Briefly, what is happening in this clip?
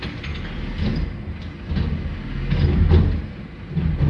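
Rear-loader garbage truck running while its bin lifter holds a large wheelie bin tipped over the hopper, with rubbish tumbling out and several dull knocks and thumps over a low engine hum.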